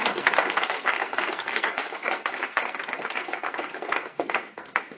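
Audience applauding, the clapping thinning out and dying away into a few last scattered claps near the end.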